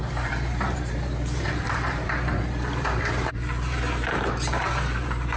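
A metal level being handled against plywood: scattered light knocks, clicks and rubs as it is set against the wall and slid along the floor, over a steady low hum.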